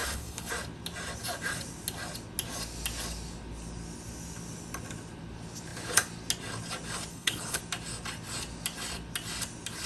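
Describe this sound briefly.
Hand file rasping in quick repeated strokes across a flat steel key blank clamped in a vise, cutting a bitting notch for an antique lever-lock key.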